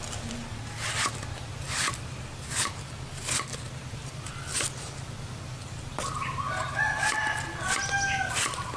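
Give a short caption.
A knife chopping an onion on a wooden chopping block.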